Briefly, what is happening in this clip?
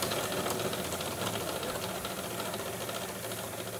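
Burrell steam traction engine running under steam with a steady, rapid mechanical beat as it drives a sawmill through a flat belt.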